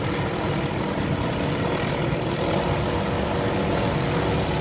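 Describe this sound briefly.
Helicopter hovering with a tree-trimming saw boom hung beneath it.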